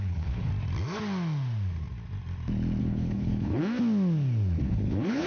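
Kawasaki Z800's inline-four engine idling on the stand and revved in three quick throttle blips, each a sharp climb in pitch falling back to idle. About halfway through it switches from the stock exhaust to a Yoshimura Alpha slip-on, with a louder idle.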